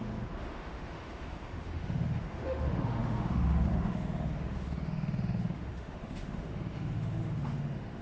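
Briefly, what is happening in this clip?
Town street ambience with cars passing along the road.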